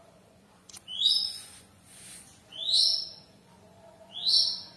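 A bird calling: three short chirps, each rising in pitch, about a second and a half apart.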